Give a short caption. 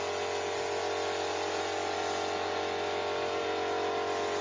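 Compressed-air spray gun hissing steadily as it sprays wood polish, over the steady hum of the air compressor feeding it. The hiss eases briefly a few times.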